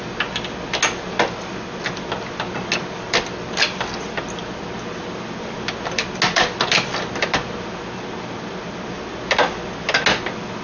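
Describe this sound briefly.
Metal clicks and clacks of a MEC 650 shotshell reloading press worked by hand as a shell goes through to the crimp.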